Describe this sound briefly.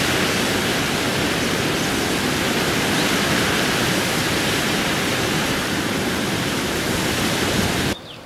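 Fast mountain river rushing over rocks in white water.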